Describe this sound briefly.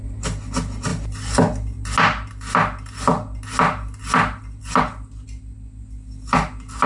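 Chinese cleaver chopping shallots, garlic and ginger on a wooden cutting board.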